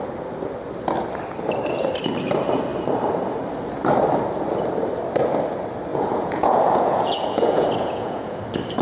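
Soft tennis rally: sharp pops of rackets hitting the soft rubber ball and the ball bouncing on the court, about one every second or so, echoing in a large hall. Short high squeaks of shoes on the court come in between the hits.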